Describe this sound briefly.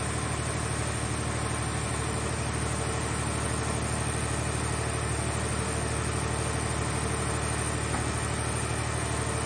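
Hydraulic scrap-car baler's power unit running with a steady low drone.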